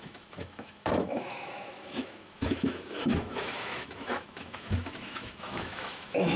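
A lightweight shower stall base being carried and maneuvered into place, with several knocks, bumps and scrapes as it is handled against the wall framing.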